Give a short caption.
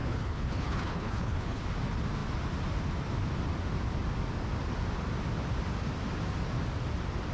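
Ocean surf breaking and washing up a beach.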